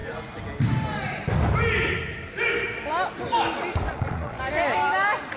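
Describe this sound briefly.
Players shouting and calling out, echoing around a sports hall.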